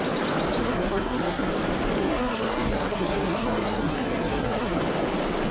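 Small rocky creek running over stones: a steady rush of flowing water.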